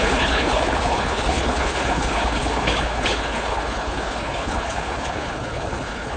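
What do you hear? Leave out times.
A TEP70BS diesel passenger locomotive pulls away hauling passenger coaches, its 16-cylinder diesel engine working under load.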